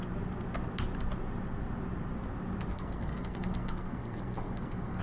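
Typing on a computer keyboard: irregular, scattered keystrokes over a low steady hum.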